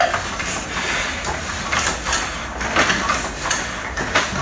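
Heidelberg platen press running, its mechanism clacking in a fast, regular rhythm of roughly two to three strokes a second over a steady mechanical clatter.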